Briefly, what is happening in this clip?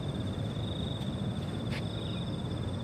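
An insect trilling steadily at a high pitch, breaking off briefly a few times, over a low background hum.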